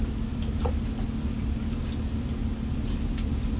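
A person drinking from a plastic water bottle, with a few faint swallows and small bottle clicks over a steady low hum.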